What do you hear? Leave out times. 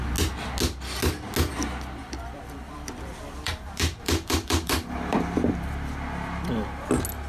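Screwdriver tip clicking and tapping against an alternator stator's copper windings and iron core as the windings are pried loose.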